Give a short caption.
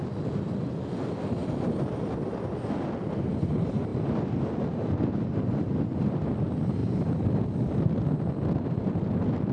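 Twin turbine jet engines of a Skymaster A-10 radio-controlled model jet running at low power through touchdown, rollout and taxiing: a steady rush with a thin high whine that drifts slowly up and down in pitch.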